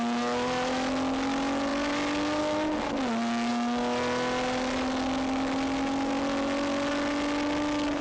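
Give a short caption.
A race car's engine, heard from inside the caged cockpit, running hard.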